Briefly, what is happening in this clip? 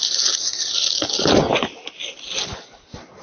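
Dry brush and grass rustling and crunching in irregular bursts.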